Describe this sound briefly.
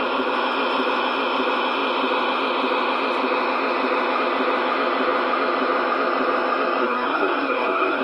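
MTH O-scale model of GE's Evolution Hybrid locomotive playing a diesel engine's running sound steadily through its small built-in speaker, really loud and with a hiss of static.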